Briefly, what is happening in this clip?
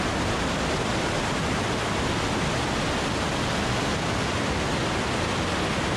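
Steady rush of white water: a fast river pouring over boulders and small cascades in rapids.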